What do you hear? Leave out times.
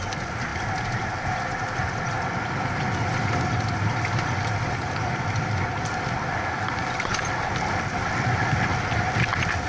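A bicycle being ridden.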